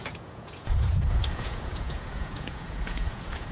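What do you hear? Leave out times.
Scattered clicks and knocks of handling.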